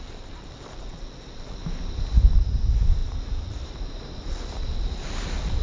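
Insects trilling in a rapid, even, high-pitched pulse that stops shortly before the end, over gusts of wind rumbling on the microphone.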